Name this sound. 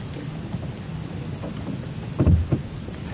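insects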